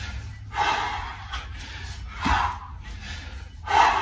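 Heavy breathing of a man working through continuous kettlebell half snatches: a sharp, forceful exhale with each rep, three of them about a second and a half apart. A dull low thud comes with the second breath.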